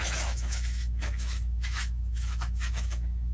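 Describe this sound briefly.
Light scratchy rustling and small clicks from plastic Easter eggs and craft materials being handled on a work table, over a low steady hum.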